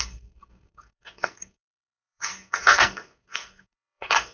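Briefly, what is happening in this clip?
Rigid plastic packaging trays being handled, giving scattered sharp clicks and crinkles.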